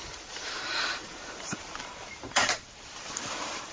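Wooden sliding closet door being handled and slid along its track: a soft rubbing slide, a small click, then one sharp wooden clack about two and a half seconds in.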